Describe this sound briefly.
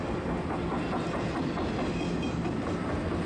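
Freight train of multilevel autorack cars rolling past: a steady loud rumble of steel wheels on rail, with clickety-clack coming in repeating groups as the cars go by.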